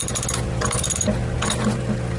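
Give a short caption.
Socket ratchet wrench clicking in several quick runs of rapid ticks as bolts are spun out of a steel engine-mount assembly.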